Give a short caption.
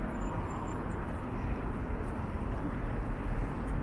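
Road traffic passing close by.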